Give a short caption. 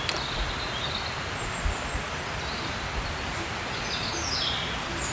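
Outdoor ambience of small songbirds chirping and trilling.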